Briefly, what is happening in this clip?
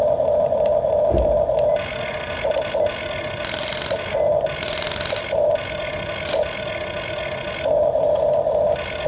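Huina RC toy excavator's small electric gear motors whining as the boom, arm and bucket move.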